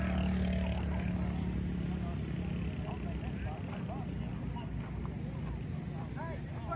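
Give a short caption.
Outdoor crowd and engine noise: voices talking in the background over a steady low engine hum.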